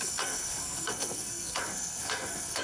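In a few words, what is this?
valve wrench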